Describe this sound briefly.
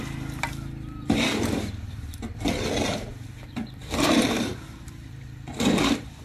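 Handling noises as raw chicken pieces are laid onto a hinged wire grill basket: irregular scrapes, rattles and wet knocks, about a dozen, over a low steady hum.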